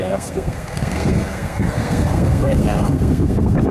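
Wind buffeting the microphone, a steady low rumble that rises and falls, with two brief snatches of a voice.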